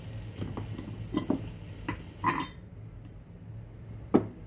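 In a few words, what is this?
alternator parts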